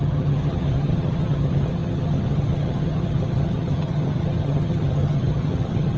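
A steady low engine drone with a constant hum, unchanging throughout.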